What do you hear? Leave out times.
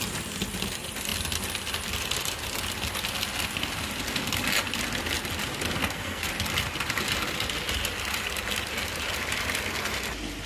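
HO-scale model train running along the layout track: a steady whirr of the model's electric motor and wheels, with rapid clicking from the wheels on the rails.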